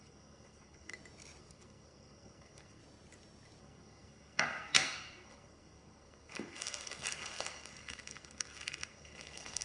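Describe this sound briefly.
Plastic packaging, bubble wrap and a thin plastic bag, crinkling and rustling in irregular bursts as it is pulled off a boxed CD player by hand.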